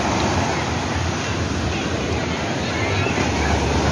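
Ocean surf breaking close by and washing up the sand: a steady rushing and fizzing of waves and foam.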